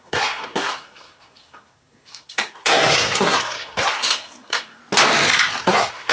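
Rifle shots: a run of sharp cracks, mostly fainter ones from neighbouring lanes, with three loud close shots about two and a half seconds in, about five seconds in and near the end, each trailing off in a long echo.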